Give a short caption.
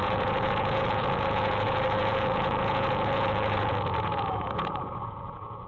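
Suzuki KingQuad ATV engine running steadily under load while towing a skier, its pitch rising slightly.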